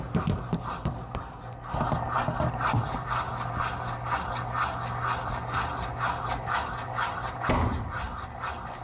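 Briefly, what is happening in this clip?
Electrolux Turbo Economia LTE06 6 kg washing machine running, with a fast rhythmic clatter over a steady low hum.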